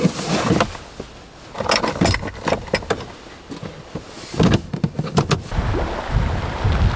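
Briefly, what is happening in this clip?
Someone handling things inside a small van: scattered clicks, knocks and rustling, some sharp.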